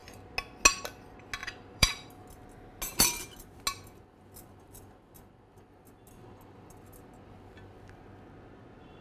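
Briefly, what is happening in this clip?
A metal spoon scraping and tapping against a glass dish while fried onions are scraped into a stainless steel grinder jar.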